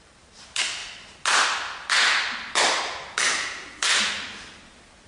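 Six loud, sharp bangs, evenly spaced about two-thirds of a second apart, each ringing out and fading in a large reverberant hall.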